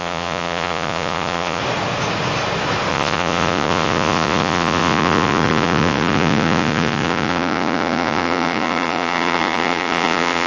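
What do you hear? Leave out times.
Electric freight train, a BB 26000 locomotive with a long rake of container wagons, running past close by with wheels clattering on the rails and wagons rumbling.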